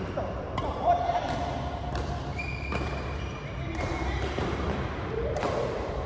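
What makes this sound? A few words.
badminton racket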